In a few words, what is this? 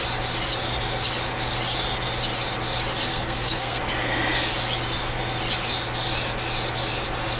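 knife sharpening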